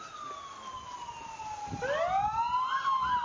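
Emergency vehicle siren wailing: a long tone falls slowly for about two and a half seconds, then sweeps sharply up and starts to fall again.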